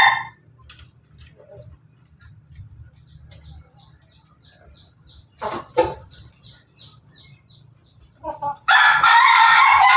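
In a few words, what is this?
rooster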